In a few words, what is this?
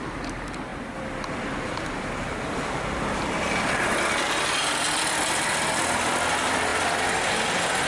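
traffic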